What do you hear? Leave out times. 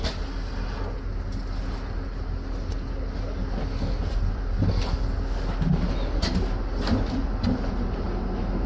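Steady low hum and rumble inside a railway passenger coach, with a few scattered knocks and clunks.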